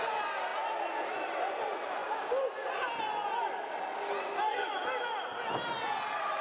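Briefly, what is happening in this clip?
Many voices shouting and calling out around a Muay Thai ring during a bout, with a few sharp thuds of blows landing.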